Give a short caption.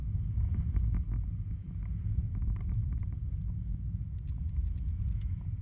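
Car driving, heard from inside the cabin.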